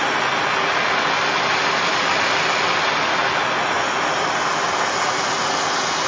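Hand-held gas torch burning with a steady hiss as its flame heats a length of copper wire to a red glow, annealing the wire to soften it.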